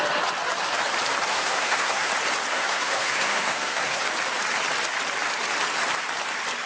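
Theatre audience applauding and laughing after a comedy punchline, a steady wash of clapping that dies away near the end.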